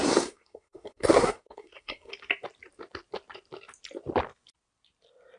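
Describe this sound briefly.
Close-miked eating of beef short rib soup with glass noodles: wet chewing clicks throughout, with several longer slurps of broth and noodles from the spoon.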